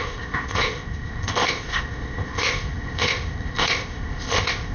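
Kitchen knife slicing a red onion on a wooden cutting board: about seven slow, separate cuts a little under a second apart, each ending in a light knock of the blade on the wood.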